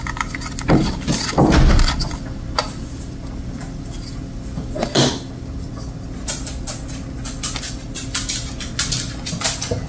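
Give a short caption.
Handling of a plastic router and its screw-on antennas: scattered clicks and taps as the antennas are fitted and turned.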